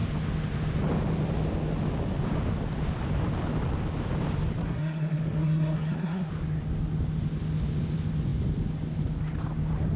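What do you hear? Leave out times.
Fishing boat's engine running at a steady speed across open water, with wind buffeting the microphone and water rushing past.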